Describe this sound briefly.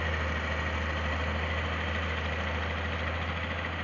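Diesel engine of a motor grader running steadily under load as it grades dirt.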